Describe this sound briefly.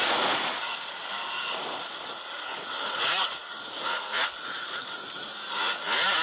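KTM enduro motorcycle engine heard from an onboard camera on the bike, revving up and down with the throttle while riding a dirt course.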